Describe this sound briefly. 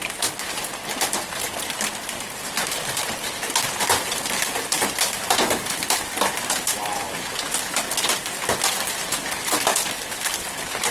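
Hailstorm: hailstones falling and striking the yard in a dense, irregular patter of sharp ticks and knocks over a steady hiss.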